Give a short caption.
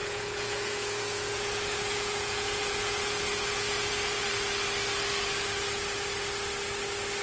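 Pressure washer running steadily: the hiss of its water jet spraying over a constant motor whine.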